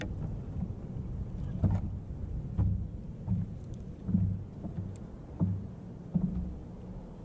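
Water slapping and knocking against the hull of a small boat on a light swell: uneven low thumps and rumbling, with a few sharp ticks.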